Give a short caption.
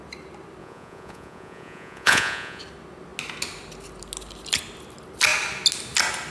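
Clear glitter slime being squished and stretched by hand in a glass bowl, giving sharp wet pops and clicks.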